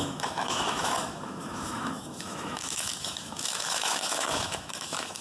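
Crimped foil wrapper of a trading card pack crinkling as it is handled, then torn open, in irregular bursts that are densest and loudest a little after halfway.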